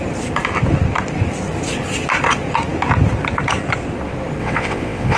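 Scattered plastic clicks and taps from handling a handheld satellite meter while its battery cover is fitted back over the battery, with one sharper click about two seconds in.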